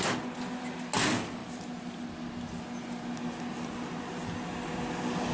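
Roof vent fans on an aluminium dog box running with a steady hum, blowing air down into the dog compartments. Two sharp knocks cut in, one about a quarter second in and a louder one just over a second in.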